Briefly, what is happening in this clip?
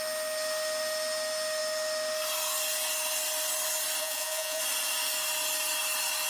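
Homemade circular saw driven by a Bosch cordless drill.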